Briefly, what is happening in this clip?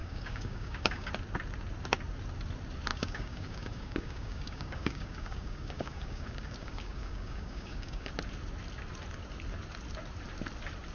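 Light rain falling, with many irregular drops and drips ticking sharply close by, over a steady low rumble.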